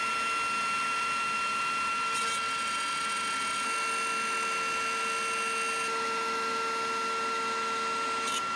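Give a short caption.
CNC router spindle milling a pocket in a PVC sheet with a small end mill, running with a steady high whine over continuous cutting noise.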